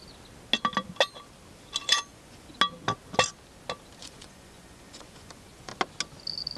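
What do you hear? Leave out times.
Metal cookware and utensils clinking and clanking.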